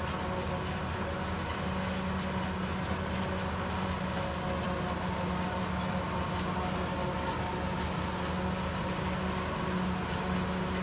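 New Holland FX48 self-propelled forage harvester running under load, chopping maize and blowing the silage into a trailer, with a Ford 4000 tractor's engine running alongside. A loud, steady machinery drone with a constant hum.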